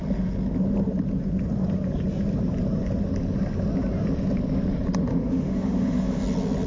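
Steady low rumbling noise with a constant low hum running under it; a faint high hiss joins near the end.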